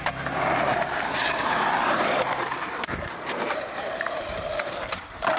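Skateboard wheels rolling over concrete, with a few sharp clacks of the board.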